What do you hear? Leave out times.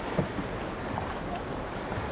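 Moving river water rushing around a solo canoe, with wind noise on the microphone.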